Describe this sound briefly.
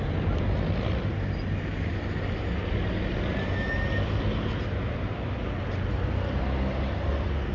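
City street traffic: vehicle engines running with a steady low rumble.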